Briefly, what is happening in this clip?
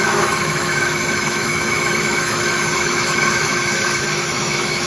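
Wood lathe running steadily with a constant motor hum.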